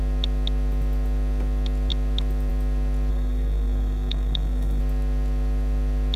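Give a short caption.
Steady electrical mains hum picked up by the recording microphone.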